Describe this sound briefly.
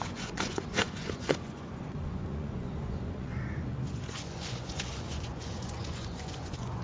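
Hands working damp potting soil around a transplanted seedling in a plastic grow bag.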